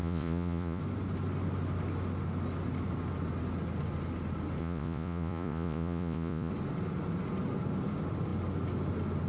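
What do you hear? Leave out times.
Interior of a Perodua Axia hatchback cruising at a steady speed: a constant low engine drone with tyre and road noise.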